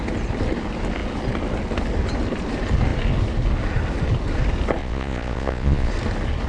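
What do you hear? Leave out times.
Wind buffeting the microphone as a mountain bike rides down a rough trail. Over the rumble come the bike's rattles and several sharp clicks and knocks.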